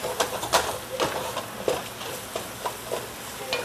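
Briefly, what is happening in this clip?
A spoon stirring and scraping a pot of onion, ginger-garlic paste and whole spices frying in oil, with a sizzle underneath.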